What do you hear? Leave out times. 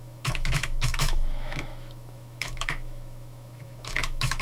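Computer keyboard being typed on in short runs of keystrokes with brief pauses between them, over a low steady hum.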